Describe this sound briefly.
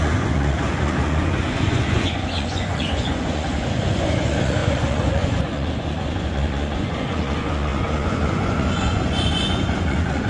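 Steady rumble of road traffic going by.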